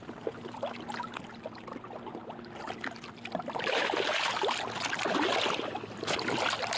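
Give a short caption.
A hooked largemouth bass thrashing and splashing at the water's surface as it is played in close to the bank, in several bursts.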